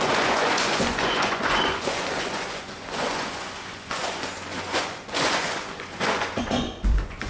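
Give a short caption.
Packing paper crinkling and rustling as it is pulled off a wire fruit basket, with a few light knocks.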